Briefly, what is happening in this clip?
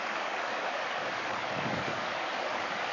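Mountain stream rushing steadily over a rocky bed in small white-water cascades.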